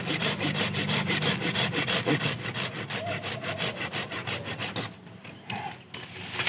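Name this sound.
pruning saw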